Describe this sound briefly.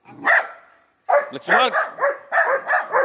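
Indian Spitz barking in a run of high-pitched yaps.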